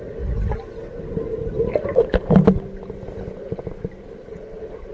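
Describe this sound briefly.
Muffled underwater sound in a large aquarium tank.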